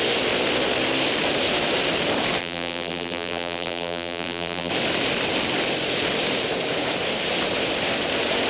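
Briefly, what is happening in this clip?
Trail motorcycle riding along a gravel track: the engine runs steadily under way, mixed with wind rush on the microphone.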